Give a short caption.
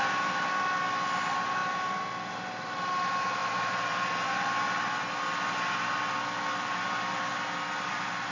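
Kubota compact tractor's diesel engine working steadily as it pulls a subsoiler through soft, wet ground, with a high whine over the engine note.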